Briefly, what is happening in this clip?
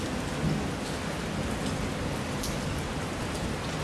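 Steady rain.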